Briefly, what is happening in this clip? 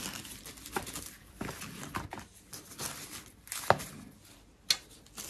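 Tissue paper and plastic packaging rustling and crinkling as phone cases are handled and unwrapped.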